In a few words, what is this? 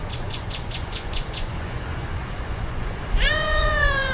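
goat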